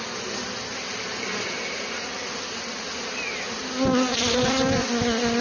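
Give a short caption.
A honeybee swarm buzzing steadily as a continuous hum.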